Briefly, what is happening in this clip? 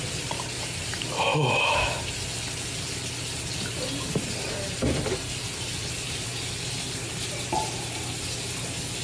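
Milk poured from a jug into a glass.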